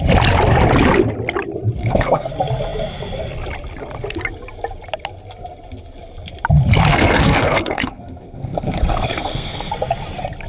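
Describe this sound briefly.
Underwater breathing through a scuba regulator.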